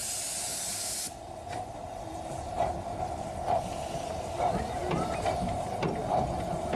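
A 15-inch-gauge Greenly 4-6-2 steam locomotive hissing loudly from its open cylinder drain cocks, the hiss cutting off abruptly just over a second in. The train then runs on with sharp, rhythmic knocks and clicks that come more often as it gathers speed.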